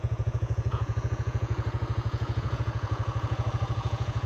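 Motoland ST250 enduro motorcycle's air-cooled single-cylinder four-stroke engine idling steadily, with an even exhaust beat.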